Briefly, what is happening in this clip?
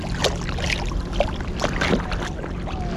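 Sand scoop being shaken and sifted in shallow river water: irregular splashing, sloshing and dripping, over a steady low hum.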